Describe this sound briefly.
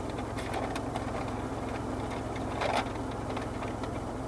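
Steady low hum of a car idling, heard inside the cabin through the open driver's window.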